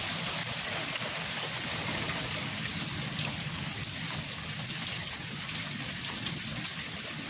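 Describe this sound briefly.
Thunderstorm: rain falling steadily with many fine drop ticks, and low thunder rumbling underneath that swells at times.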